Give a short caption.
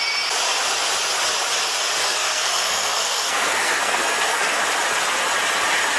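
Aérospatiale AS 332 C1 Super Puma helicopter's twin turbine engines and rotors running: a loud, steady turbine whine with several high steady tones.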